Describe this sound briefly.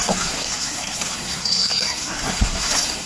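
Kayak paddling: a double-bladed paddle dipping and pulling through calm river water, with drips and splashes and occasional light knocks. The whole sound is faint.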